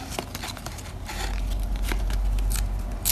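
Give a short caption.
Stiff cardboard 1993–94 Upper Deck basketball cards being shuffled through by hand, each card sliding off the next with a run of sharp clicks and snaps.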